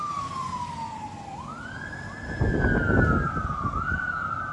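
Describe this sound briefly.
Aerial ladder fire truck's diesel engine idling with a steady hum as the truck pulls out.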